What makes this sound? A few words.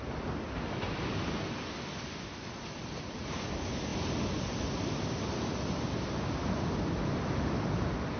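ocean waves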